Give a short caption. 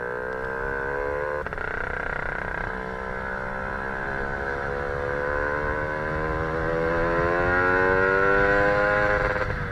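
Lambretta scooter with a Casa Performance SSR265 two-stroke engine accelerating away, its revs climbing steadily and getting louder.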